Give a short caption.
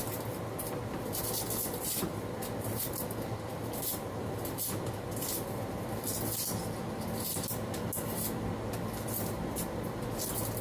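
Kitchen knife peeling and cutting small cloves held in the hand: irregular small crisp scrapes and snips, over a steady low hum.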